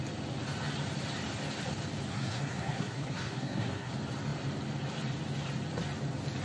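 Chicken and sliced onion sizzling steadily in a frying pan on a gas burner, stirred with a spatula that scrapes the pan now and then.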